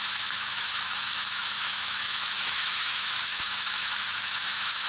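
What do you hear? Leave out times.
Chicken pieces sizzling steadily as they sear in hot oil in a stainless steel skillet, with a few light taps of metal tongs against the pan as they are turned.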